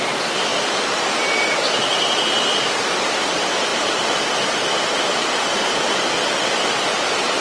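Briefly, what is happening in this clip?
River water rushing steadily over rocks, a full even rush.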